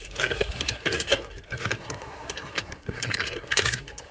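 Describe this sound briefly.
Hard plastic toy figures knocking and clattering against each other and the sides of a plastic case as a hand rummages through them. There are irregular clicks and rattles throughout.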